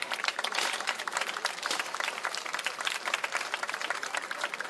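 Crowd applauding: many hands clapping at once in a dense, steady run of claps.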